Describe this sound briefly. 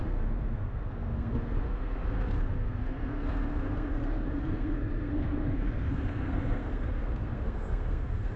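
Steady vehicle rumble with a low hum that slowly wavers in pitch and a few faint clicks.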